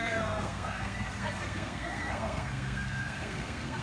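A faint, distant voice over a steady low background rumble.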